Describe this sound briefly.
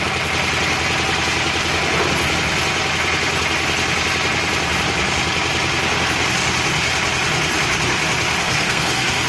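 Tilting-drum concrete mixer's engine running steadily, with the drum turning as it is loaded with gravel and sand.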